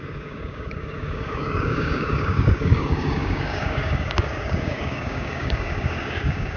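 Ram dually pickup towing a loaded flatbed trailer driving past on the road: engine and tyre noise swell over the first few seconds, then slowly fade as it moves off.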